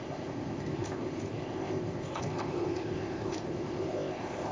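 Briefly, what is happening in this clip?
Scattered metallic clicks and clinks of hand tools on the starter motor's bolts and cable.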